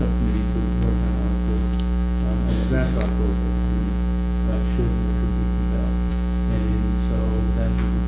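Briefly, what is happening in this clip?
Steady electrical mains hum with its stack of overtones throughout, fairly loud. Faint, indistinct low voices come and go underneath.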